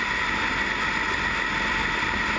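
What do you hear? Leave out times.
Cessna 172 Skyhawk's piston engine and propeller droning steadily, heard from a wing-mounted camera with rushing air over the microphone, as the plane descends over the runway to land.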